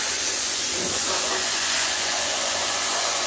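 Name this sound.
pressure washer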